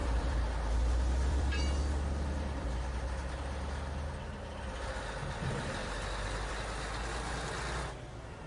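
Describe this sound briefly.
Heavy vehicle engine running, a sound track laid over the hand-moved toys, with a deep steady rumble.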